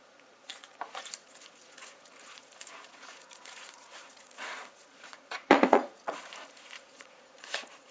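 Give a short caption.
Hands mixing flour and water into a roti dough in a plastic bowl: soft rustling and squishing with scattered light clicks.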